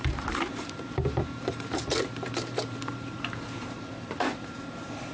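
Paper towel rubbing as small cuckoo clock hands are wiped with cleaner, with a quick run of light clicks and taps and two dull knocks in the first few seconds, then one more click later on.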